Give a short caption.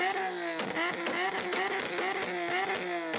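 Two V6-engined Nissan-platform cars, a Nissan 370Z and an Infiniti G coupe, revved hard side by side in a rev battle.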